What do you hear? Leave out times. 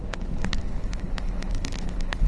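Crackling static.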